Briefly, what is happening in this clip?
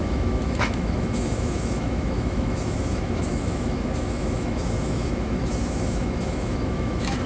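Aerosol spray paint cans hissing as paint is sprayed onto water.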